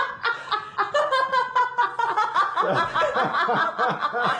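Several people laughing together in quick repeated bursts, about four or five a second, with the voices overlapping.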